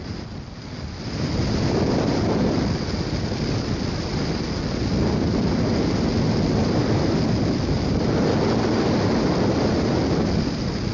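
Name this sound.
wind noise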